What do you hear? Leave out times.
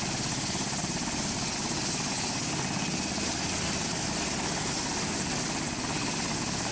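Navy MH-60S Knighthawk helicopter running on the ground with its rotors turning, before lift-off: a steady, loud mix of twin turboshaft turbine whine and rotor noise.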